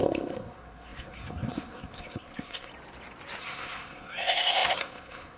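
Goats bleating: a short low bleat right at the start, then a louder, higher, wavering bleat about four and a half seconds in, with light knocks and rustles between.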